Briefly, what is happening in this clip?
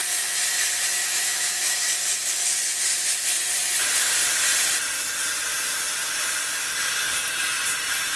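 Steady hiss of dust-collection suction running alongside a small lathe turning a wooden blank, with a toolpost-held tool cutting the wood down quickly.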